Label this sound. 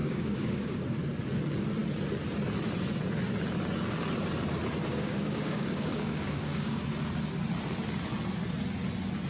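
go-kart engine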